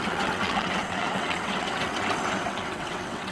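Model train running steadily on the layout's track: the locomotive's small electric motor whirring, with the running noise of tinplate Hornby Dublo coaches on metal wheels.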